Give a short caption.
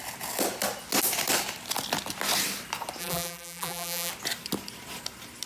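A utility knife slitting clear packing tape along the seams of a cardboard shipping box: scratchy tearing and crinkling of tape, with sharp clicks and scrapes of blade and cardboard, coming in separate strokes.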